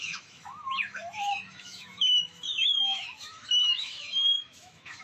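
African grey parrots chattering and calling, a busy mix of chirps and squawks with several loud, clear whistles through the middle.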